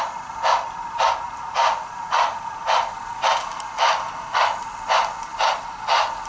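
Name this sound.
model locomotive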